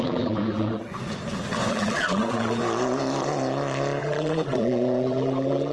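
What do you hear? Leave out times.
Rally cars taken hard through a tight corner one after another, a Mitsubishi Lancer Evolution among them: engines revving up and falling away through gear changes, over and over. The sound cuts abruptly from one car to the next several times.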